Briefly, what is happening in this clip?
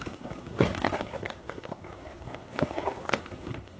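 Brown paper bag crinkling and rustling as hands rummage inside it and pull out a boxed set of colouring pencils: irregular faint crackles.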